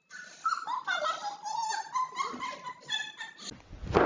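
A run of high, wavering whimpering cries, with one held longer in the middle; they start just after the beginning and stop shortly before the end.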